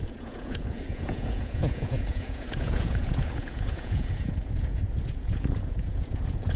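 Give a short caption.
Mountain bike rattling over a rough, stony dirt trail, with a stream of small clicks and knocks from the bike and a steady wind rumble on the handlebar camera's microphone.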